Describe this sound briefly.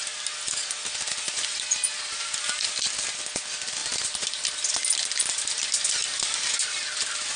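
Scattered light metal clinks and knocks of a motorcycle drive chain, sprocket and rear brake parts being handled as the rear wheel is fitted back.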